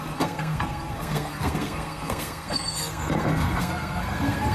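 Automated side-loader garbage truck working at the curb: its diesel engine runs steadily while the mechanical arm empties and sets down a wheeled bin, with several sharp clanks. A rising whine comes in about three seconds in.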